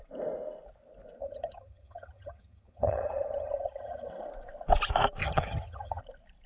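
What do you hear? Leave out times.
Muffled underwater sound picked up by a camera in a waterproof housing.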